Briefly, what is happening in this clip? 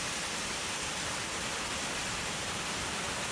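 Heavy rain pouring steadily in a severe thunderstorm.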